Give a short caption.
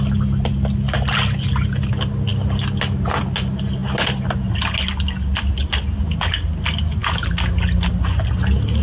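A puppy splashing and moving about in shallow rainwater held in a plastic garbage can lid: irregular wet slaps, splashes and clicks, some louder than others, over a steady low hum.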